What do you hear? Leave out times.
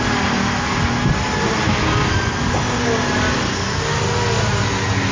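A steady mechanical whir from a running motor.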